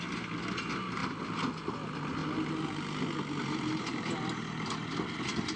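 Small home-built tractor's engine running at low revs while it tows a trailer, its pitch shifting slightly up and down.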